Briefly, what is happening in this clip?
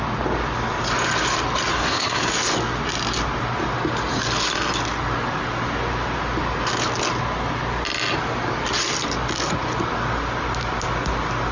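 Loose Lego plastic pieces clicking and clattering against each other and the wooden tabletop as a hand rummages through the pile, in irregular bursts of rattling separated by short pauses.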